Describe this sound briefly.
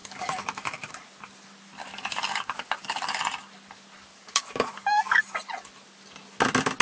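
A spatula stirring thick soap batter in a plastic jug, scraping and squeaking against the sides, with light clicks and taps of plastic jugs being handled. A faint steady hum sits underneath.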